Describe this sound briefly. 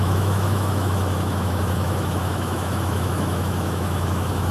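Airboat engine and air propeller running steadily.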